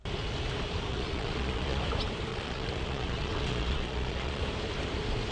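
River water rushing steadily through a weir, a dense continuous noise that cuts in abruptly just after the start, with a faint steady hum underneath.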